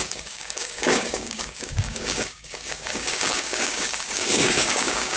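Plastic courier packet being opened by hand: a sharp crackle about half a second in, then continuous crinkling and tearing of the plastic from about three seconds on.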